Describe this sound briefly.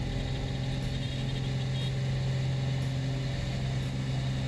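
Cessna 206's six-cylinder piston engine and propeller at full takeoff power, heard from inside the cockpit.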